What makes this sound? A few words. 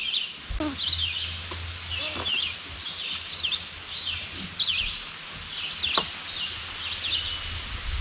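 bird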